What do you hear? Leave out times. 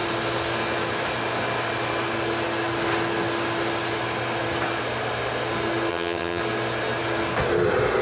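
Ridgid NXT wet/dry shop vacuum running steadily with a constant hum and rushing suction through its hose, with occasional clicks as it picks up debris.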